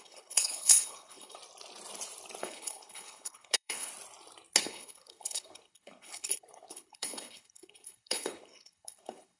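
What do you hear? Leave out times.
Cooked white beans slid and scraped from a plastic bowl into a pot of wet stew.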